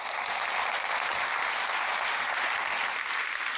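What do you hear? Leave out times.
Audience applauding.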